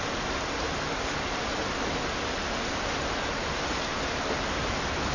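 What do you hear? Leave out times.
Steady heavy rain.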